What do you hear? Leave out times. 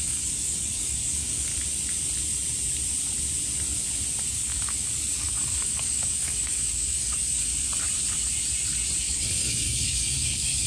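Insects chirring in a steady, high-pitched outdoor chorus.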